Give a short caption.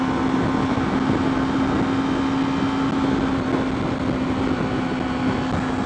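Yamaha YZF-R3's parallel-twin engine holding a steady high-revving cruise in top gear at highway speed, running without strain, under a rush of wind on the helmet microphone.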